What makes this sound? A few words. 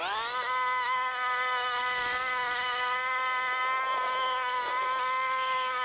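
motor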